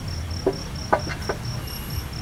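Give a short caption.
Chickens calling again and again over a steady, high, pulsing insect trill, with a few sharp clicks along the way.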